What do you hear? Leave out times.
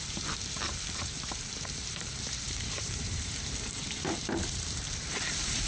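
Chopped green herbs frying in oil in a wok, sizzling steadily, with a wooden spatula scraping and knocking against the pan.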